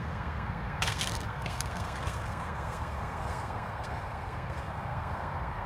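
Footsteps on dry grass and fallen leaves: a few sharp crackling steps about half a second in, then fainter ones, over a steady low outdoor rumble.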